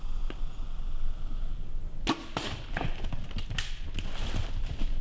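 A bow is shot just under two and a half seconds in with one sharp, loud snap, followed by a couple of seconds of irregular crackling and snapping as the whitetail deer crashes off through the brush and leaves.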